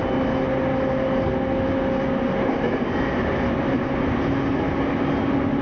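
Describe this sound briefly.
E231-series electric train running, heard inside a motor car.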